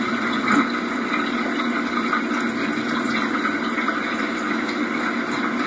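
Steady hiss and background noise of an old camcorder videotape soundtrack, with no distinct sound event.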